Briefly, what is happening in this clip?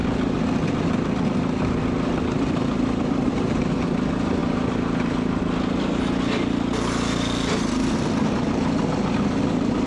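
Sears Suburban SS12 garden tractor engine running steadily at an even speed.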